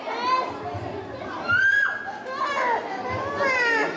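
Children's high-pitched voices talking and calling out, several at once, with the loudest call just before the middle.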